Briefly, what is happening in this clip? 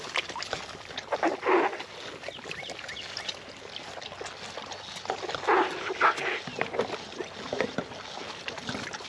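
Kiko goats drinking from a stock tank.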